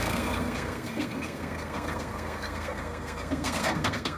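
Sonalika DI 60 tractor's diesel engine running steadily as it pulls a loaded trolley, with a short burst of loud rattling clatter about three and a half seconds in.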